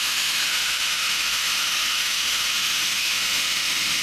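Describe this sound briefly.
Battery-powered toy bulldozer's small electric motor and plastic gears whirring as it drives along on its tracks.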